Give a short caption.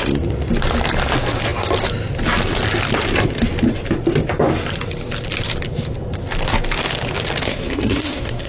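Wrappers of 2022 Bowman Baseball jumbo packs being torn open and crinkled, in irregular rustles broken by scattered sharp clicks.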